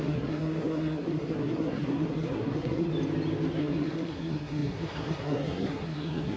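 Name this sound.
car engine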